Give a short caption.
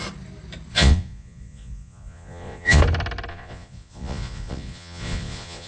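Several sharp knocks and clunks from a JCB 3DX backhoe loader's cab door and fittings being handled as the cab door is opened and shut. One of the knocks rings on briefly like metal.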